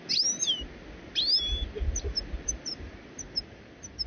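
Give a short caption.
Small birds chirping and calling.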